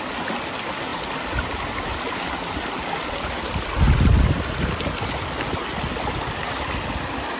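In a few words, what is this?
creek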